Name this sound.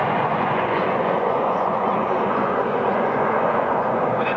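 jet aircraft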